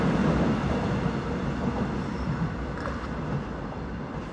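Seoul Metro Line 1 rheostatic-control electric train running past close by, its wheel-and-rail noise fading steadily as it draws away.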